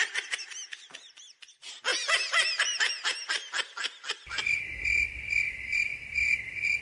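Quick, high-pitched laughter in two runs, then from about halfway a steady, even chirping of crickets, pulsing about three times a second, that starts abruptly.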